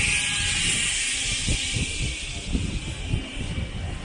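Outdoor ambience on a walk: a steady high hiss, with soft low thuds about twice a second in the second half, fading somewhat near the end.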